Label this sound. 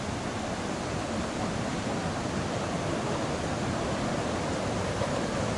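stream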